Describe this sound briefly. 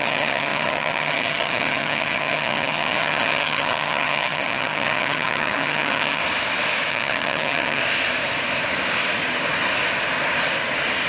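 ATR 72 twin turboprop's engines and propellers running as it taxis, a steady drone with layered tones.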